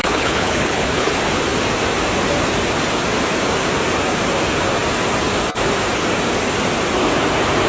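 Steady rush of stream water tumbling over rocks, cut off for a split second just after the start.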